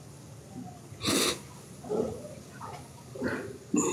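A man's single short, sharp burst of breath noise about a second in, hissy and sudden, followed by a few faint short mouth sounds.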